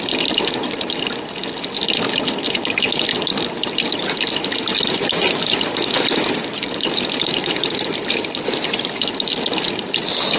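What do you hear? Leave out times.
Water dripping: an uneven patter of small drips and ticks.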